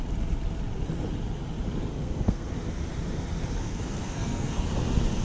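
Wind rushing over a cyclist's action-camera microphone at riding speed, a steady low rumble, mixed with road traffic noise that includes a dump truck passing on the other side of the road.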